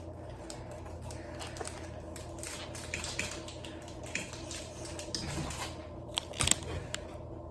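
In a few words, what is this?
candy wrapper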